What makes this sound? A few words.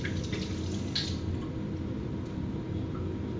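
faucet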